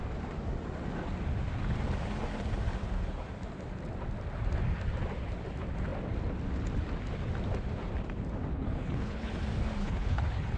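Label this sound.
wind noise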